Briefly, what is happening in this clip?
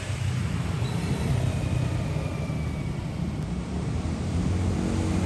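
Motor vehicle engines and road traffic, with engine notes rising and falling as vehicles pass.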